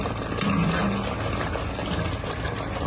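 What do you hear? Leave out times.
Onion-tomato masala cooking in oil in a metal kadai, giving a steady low sizzle and bubbling, with a few light ladle stirs against the pan.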